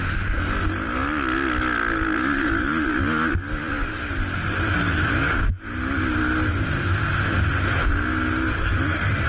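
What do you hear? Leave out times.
Motocross bike engine heard from on board during a lap, its pitch rising and falling over and over as the throttle is opened and closed through the track's sections.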